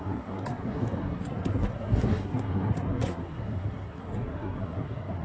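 Steady low road rumble inside a moving car's cabin, with a few short clicks and a knock between about a half and three seconds in.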